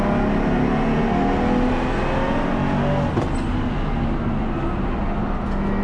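BMW M4's race-built S55 straight-six with a single EFR 8474 turbo, pulling hard under load with its pitch climbing. There is a brief break a little past halfway, then it climbs again.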